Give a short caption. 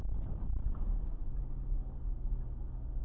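Toyota Prado 150 engine and drivetrain running under load while towing a camper trailer up a steep dirt bank, a steady low rumble heard inside the cabin.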